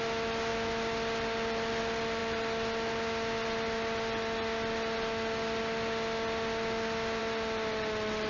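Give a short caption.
RCTimer 5010 630KV brushless outrunner motor and propeller of an FPV delta wing in flight, heard through the onboard camera's microphone: a steady hum over wind hiss.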